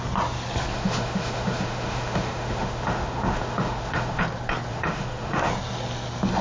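Kitchen handling sounds: scattered light clicks and taps, about a dozen of them, from a spatula working a frying pan and scallop shells being handled, over a faint steady hum.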